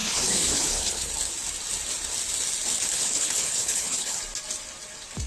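Chopped onions hitting hot oil in a steel stockpot and sizzling as they begin to fry; the hiss swells about half a second in and eases off toward the end.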